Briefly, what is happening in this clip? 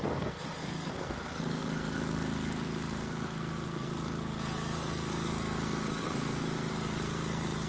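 Hustler Shortcut 1500 mower's air-cooled engine idling steadily.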